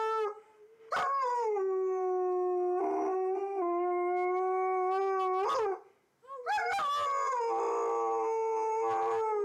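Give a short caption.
Alaskan malamute howling.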